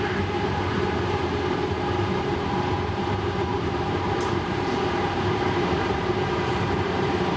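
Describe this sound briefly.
Light rail train heard from inside the car while it runs along the track.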